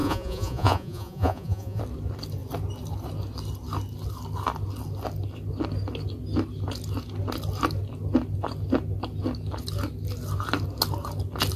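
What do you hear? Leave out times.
Close-up crunching and chewing of a mouthful of clay from an edible clay pot.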